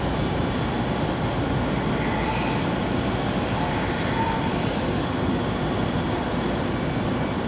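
The 180-tool chain tool magazine of an Okuma MCR-B II double-column machining center, running with a steady, even mechanical noise.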